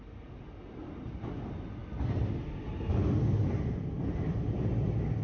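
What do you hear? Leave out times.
Melbourne X'Trapolis 100 electric suburban train pulling into a covered station platform.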